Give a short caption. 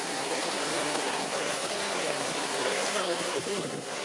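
Fast-flowing floodwater rushing through a street, a loud steady rush of water.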